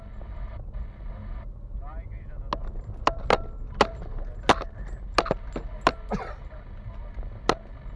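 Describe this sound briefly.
Car cabin on a rough dirt road.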